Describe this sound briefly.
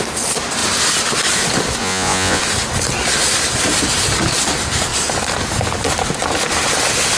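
Grouse feathers rustling and skin tearing as the bird is pulled apart by hand, with irregular small crackles and clicks.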